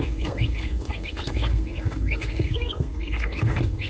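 Newly hatched chukar partridge and domestic chicken chicks peeping: many short, high, falling peeps overlapping in quick succession.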